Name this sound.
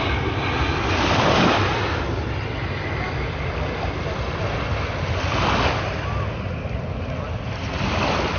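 waves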